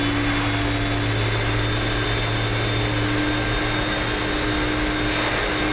台北市立美術館, Taiwan - Construction
Construction, Aircraft flying through